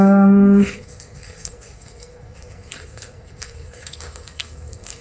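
A woman's voice holding a long, level-pitched "euhh" of hesitation for about a second at the start, then faint clicks and rustles of small plastic bags of rhinestones being handled.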